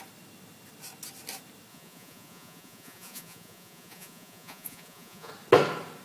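Felt-tip marker writing on paper: a few faint, short scratching strokes, then a brief, louder sound near the end.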